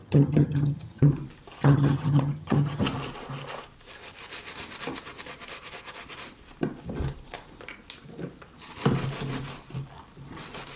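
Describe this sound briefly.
Stiff-bristled scrub brush scrubbing back and forth over a wooden model ship's hull in soapy water, making irregular scratchy rubbing strokes.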